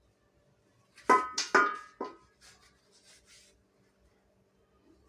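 Metal kitchenware clinking: three sharp knocks about half a second apart, each with a brief metallic ringing.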